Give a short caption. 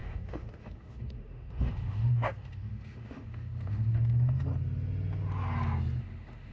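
A dog barking now and then, with a car engine running and revving underneath.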